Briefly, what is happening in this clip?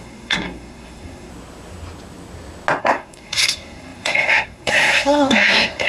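Kitchen utensil and bowls clinking and scraping as butter sauce is scraped out of a bowl over fried chicken in a glass bowl. A few sharp clinks come first.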